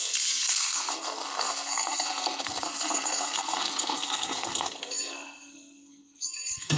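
Milk pouring in a steady stream into a steel mixer-grinder jar onto ground dry-fruit paste, stopping about four and a half seconds in. A single short knock follows near the end.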